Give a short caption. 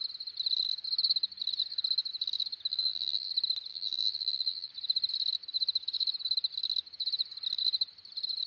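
European field crickets (Gryllus campestris) chirping in a steady, rapidly pulsing high-pitched chorus.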